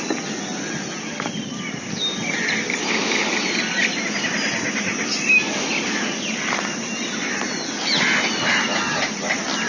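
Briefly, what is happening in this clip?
Several birds chirping and calling in short, repeated phrases over a steady high-pitched hiss.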